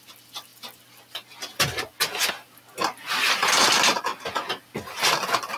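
Hands rubbing hair product together, then working it through a mannequin head's wet hair: soft rubbing and handling noises in uneven bursts, the loudest about three and a half seconds in.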